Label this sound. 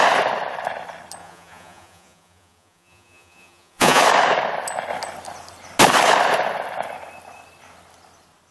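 pistol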